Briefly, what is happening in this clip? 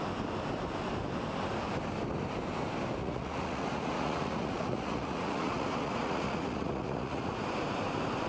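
Waterfall pouring over rock into a plunge pool: a loud, steady rush of falling water.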